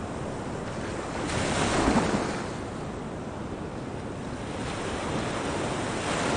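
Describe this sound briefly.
Waves washing in.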